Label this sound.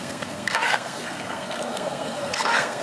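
cooking pot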